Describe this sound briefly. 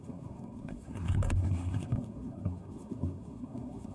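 Muffled knocking and scraping picked up inside a dashcam's sealed plastic food-container housing underwater as the box is moved and bumps about.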